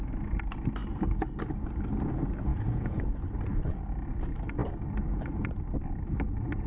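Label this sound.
bicycle riding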